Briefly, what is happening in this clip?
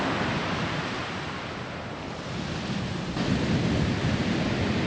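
Heavy storm surf breaking continuously onto a shingle beach.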